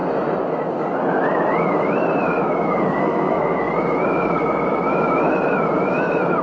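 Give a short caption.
Steady rush of a heavy rainstorm, with a high whistling tone wavering slowly up and down in pitch over it.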